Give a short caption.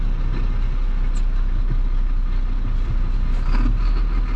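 Truck's diesel engine running steadily at low speed, heard from inside the cab as a continuous low rumble while the truck manoeuvres slowly.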